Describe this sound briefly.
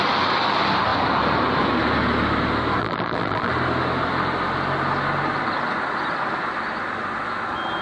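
A motor vehicle passing by.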